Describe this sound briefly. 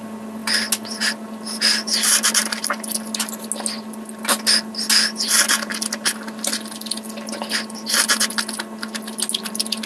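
Eating sounds from a bowl of ramen: scattered short slurps, chewing, and chopsticks and a metal spoon clicking and scraping against a ceramic bowl, over a steady low hum.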